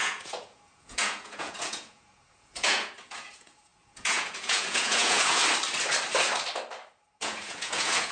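Playing cards clattering as a tall house of cards is knocked down and collapses. A few short bursts of papery slapping and rustling come first, then a long, louder rush of cards falling and sliding across a wooden tabletop, which breaks off suddenly and starts again near the end.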